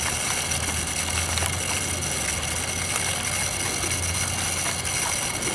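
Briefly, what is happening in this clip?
Water hissing steadily through an opened garden-hose valve and a Chapin 16 oz liquid fertilizer injector as it feeds a drip line.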